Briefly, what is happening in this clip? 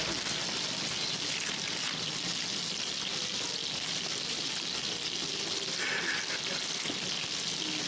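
A steady hiss with a few faint clicks.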